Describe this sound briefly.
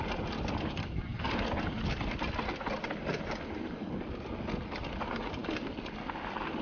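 Mountain bike riding fast down a dirt and gravel trail: tyres rolling and crunching over the ground, the bike rattling over bumps, and wind on the microphone.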